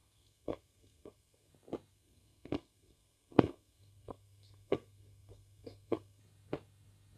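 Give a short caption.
Close-miked mouth sounds of eating cherry ice cream.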